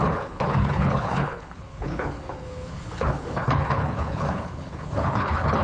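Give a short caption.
Caterpillar 335 Next Gen excavator working, its diesel engine humming steadily under changing load.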